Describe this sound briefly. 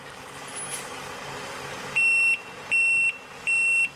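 Mack E7 12-litre inline-six diesel of a 2005 Mack CHN613 semi tractor running as the truck drives, its engine pitch rising and falling.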